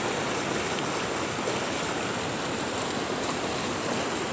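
Fast-flowing, swollen brown river rushing over a rocky bed: a steady, unbroken rush of water.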